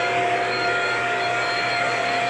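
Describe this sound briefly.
Corded upright vacuum cleaner running steadily with a constant whine as it is pushed back and forth over a rug, sucking up scattered crumbs. Several brief hissing surges come and go as it works.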